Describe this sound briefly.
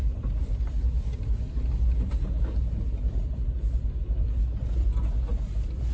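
Suzuki Jimny driving over a rutted dirt track in four-wheel drive, heard from inside the cab: a steady low rumble of engine and tyres.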